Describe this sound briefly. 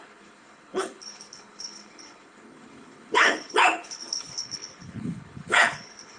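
Pug barking.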